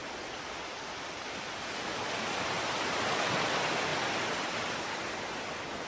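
Ocean surf on a beach: a steady rush of waves that swells to a peak about halfway through and then eases off a little.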